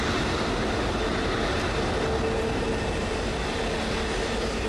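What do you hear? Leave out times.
Air Canada Cargo Boeing 767-300 freighter's two jet engines spooling up for takeoff.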